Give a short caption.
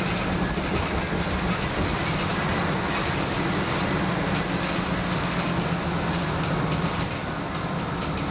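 Scania N94UD double-decker bus's five-cylinder diesel engine pulling at speed, heard from the upper deck along with road noise and rattling of the seats and fittings.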